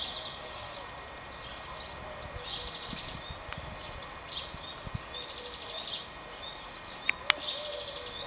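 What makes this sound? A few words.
cicada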